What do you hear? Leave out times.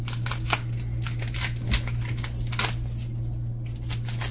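Wrapper of a 1991 Pacific Pro Football trading-card pack being peeled open and the cards handled.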